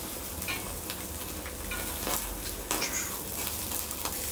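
Skewers sizzling steadily on a grill, with fat dripping into the heat, and a few short clicks over the sizzle.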